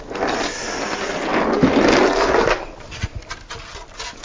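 Wooden shipping crate's lid being lifted off and slid aside, a rough scraping that grows louder and ends in a sharp knock as it is set down, followed by a couple of faint knocks.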